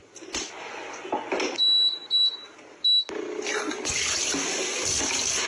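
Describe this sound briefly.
Dishes and glassware clinking and clattering as a dishwasher's racks are loaded, in short choppy bursts.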